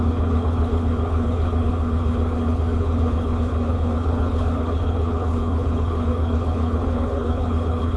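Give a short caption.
Steady drone of a ship's running machinery: a deep hum with several constant tones over it, holding an even level.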